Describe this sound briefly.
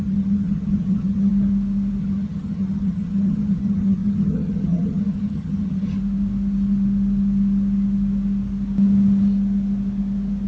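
Steady low hum of a standing passenger train, heard from inside the carriage.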